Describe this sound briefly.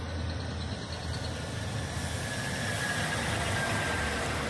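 Street traffic passing close by: cars and heavy diesel trucks.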